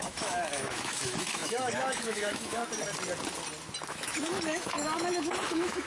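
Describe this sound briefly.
Indistinct chatter from several people, with footsteps scuffing on a stony trail and sharp clicks now and then.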